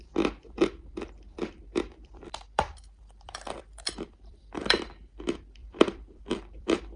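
Lumps of dry chalk being bitten and chewed: a steady run of crisp crunches, about two to three a second.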